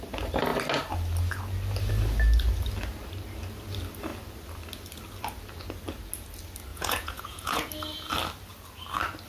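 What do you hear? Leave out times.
Slate pencil being chewed close to the microphone: a long run of small, sharp crunches and clicks.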